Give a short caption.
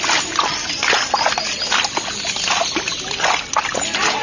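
Shallow muddy water trickling and sloshing through a narrow mud channel, with many small irregular splashes and clicks.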